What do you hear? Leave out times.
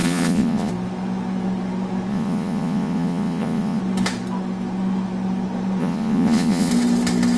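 Wire-feed welder laying short tack welds blind on the rusty fender brace.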